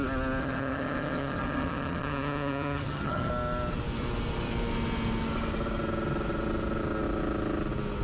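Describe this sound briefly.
Kawasaki Ninja 150RR two-stroke single-cylinder engine heard from the saddle under way.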